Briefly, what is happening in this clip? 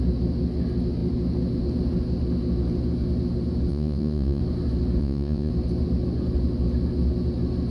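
A steady low mechanical hum, even in pitch and level throughout.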